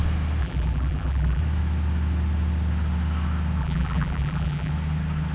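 A steady low mechanical hum, like an engine or machinery running, under a faint hiss; its pitch drops a little about four seconds in.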